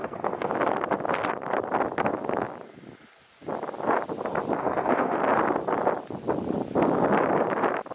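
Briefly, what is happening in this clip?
Gusty wind buffeting the microphone and rustling the grass: two long surges of rushing noise.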